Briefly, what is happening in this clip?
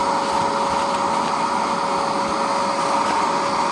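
Portable carpet spot cleaner running steadily, its suction motor giving a constant hum with a whine as the nozzle is drawn over wet carpet, sucking cleaning fluid back out of the pile.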